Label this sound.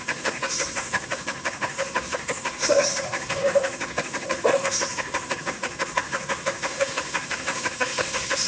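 dog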